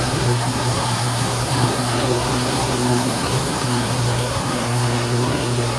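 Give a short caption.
Electric rotary floor machines, one of them an HG Grinder, running steadily as their pads scrub stripper solution across vinyl composition tile to take off the old wax. The sound is a steady motor hum with a wet scrubbing hiss.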